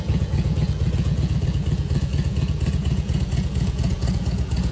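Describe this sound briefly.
A 2003 Harley-Davidson Road King's Twin Cam 88 V-twin idling steadily and loudly through DNA fishtail exhaust pipes.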